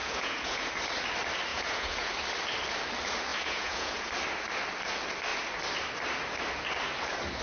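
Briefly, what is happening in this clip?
Audience applauding steadily after a string quartet performance.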